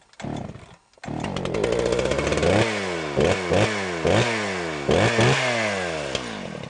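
A small gasoline engine pull-started: two short cranking bursts, catching on the next pull, about a second in. It is then revved quickly about five times, each rev falling back, and stops near the end.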